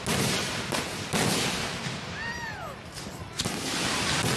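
Aerial fireworks shells bursting overhead: about five sharp bangs, three close together in the first second and a half, then a lull, then two more near the end, each trailing off in a rolling rumble.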